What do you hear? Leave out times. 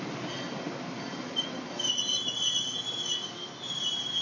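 Metra commuter train's stainless-steel passenger cars rolling into the station alongside the platform, wheels rumbling and squealing in several high steady tones.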